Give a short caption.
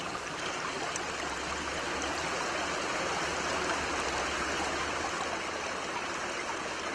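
Shallow creek flowing over stones, a steady rush of running water.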